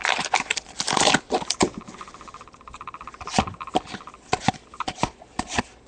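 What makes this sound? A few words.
card pack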